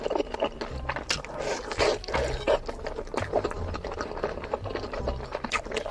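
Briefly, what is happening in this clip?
Close-miked ASMR eating of fried chicken: wet chewing and lip-smacking with a dense crackle of small crisp clicks.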